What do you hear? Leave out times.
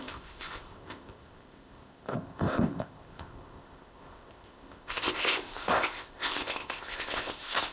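Album packaging and paper inserts being handled: repeated bouts of rustling, crinkling and tearing.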